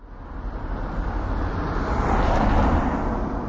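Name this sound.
car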